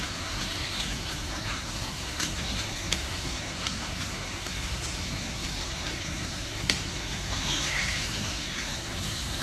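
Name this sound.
eating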